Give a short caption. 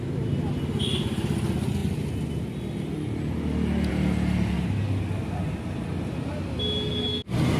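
Street traffic with scooters and motorcycles running past, a steady low engine rumble.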